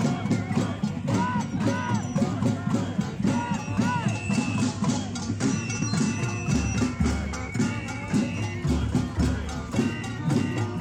Soundscapes > Urban
protest sounds 09jan2026 minneapolis ice
2026 Anti ICE protest sounds recorded in downtown minneapolis on 09Jan2026, 2026-01-09 at 8:43 PM including a tuba, trumpet, sax, percussion drums, and various other instruments as well as chants, raw audio with a stock mastering plugin applied, explicit language, immigration protest, Minnesota Renee Good murder.
2026, drum, ice, immigration, out, protest, sax, tuba